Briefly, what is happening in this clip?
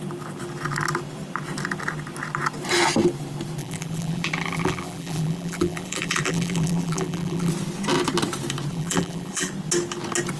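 Scattered clicks, taps and light knocks of small metal parts and plywood being handled while a table-saw shaft, coupler and blade are fitted and tightened with a hex key, over a faint steady low hum.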